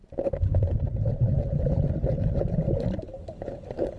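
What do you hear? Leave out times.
Underwater sound of a diver cleaning a hull.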